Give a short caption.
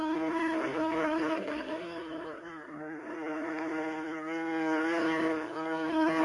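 A bee buzzing in flight.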